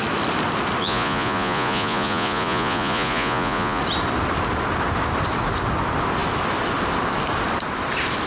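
Woodland ambience: a steady background hiss with a few short, rising bird chirps scattered through it. There is a single sharp click near the end.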